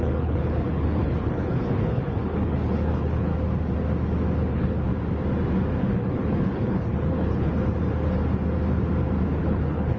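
Steady airliner cabin noise in flight: an even, loud rush of air and jet engine noise with a constant low hum and a faint steady whine.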